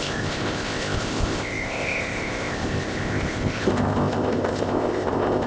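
Hurricane-force wind blowing hard against the microphone, a steady rushing noise with a high whistle that wavers up and down, and stronger gusts later on.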